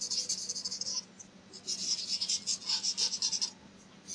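Folded paper blending triangle rubbed quickly back and forth over dry pastel on drawing paper, smudging the pastel strokes. It goes in two spells of rapid scratchy strokes, with a short break about a second in, and stops for the last second or so.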